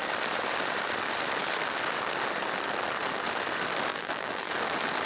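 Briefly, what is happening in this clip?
Steady rush of wind and road noise on a camera mounted on a motor trike's handlebars as it rides along at speed, with no distinct engine note standing out.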